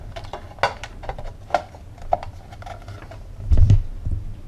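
Clear plexiglass door panel being handled on its hinges, giving a few sharp plastic clicks and taps, then a duller knock about four seconds in as it swings shut against the wooden case.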